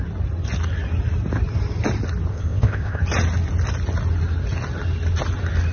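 Footsteps on a lawn covered with dry fallen leaves, several soft crunching steps about a second apart, over a low steady rumble.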